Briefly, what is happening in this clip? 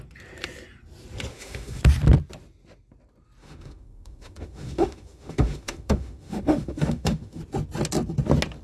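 A toilet's cardboard shipping box being handled and opened: irregular rubbing and scraping of cardboard, broken by several sharp knocks and thumps.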